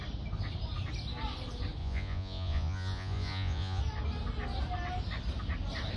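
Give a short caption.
Aviary birds calling: a steady run of short chirps with a few lower calls, over a steady low rumble.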